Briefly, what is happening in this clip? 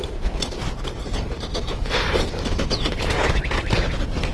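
A hand trowel and gloved hands digging a shallow trench in loose garden soil.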